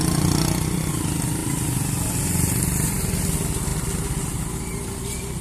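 Motorcycle and scooter engines running as two-wheelers move off and pass, over steady road-traffic rumble that eases a little toward the end.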